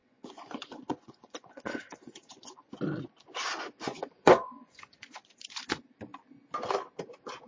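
Hands rummaging in a metal collector's tin, crinkling and rustling its clear plastic packaging and booster packs, with irregular scrapes and clicks. One sharp knock about four and a half seconds in, with a brief ring.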